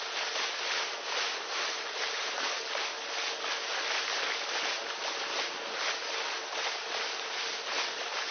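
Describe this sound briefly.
Surf washing on a sandy beach as a steady hiss.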